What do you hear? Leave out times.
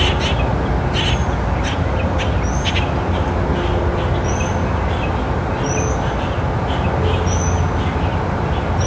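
Several wild birds calling over a steady low rumble.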